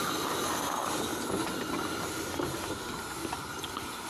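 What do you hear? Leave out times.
Narrow-gauge steam locomotive "Alan George" standing in steam and hissing.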